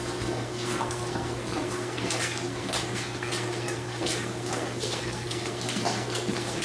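Three-week-old Labrador retriever puppies lapping and slurping gruel from shallow pans, many small wet smacks overlapping irregularly, over a steady low hum. One louder knock near the end.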